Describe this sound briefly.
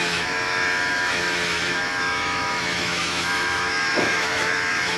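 Electric hair clippers running with a steady buzz as they cut a man's short hair.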